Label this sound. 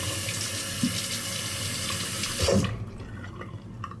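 faucet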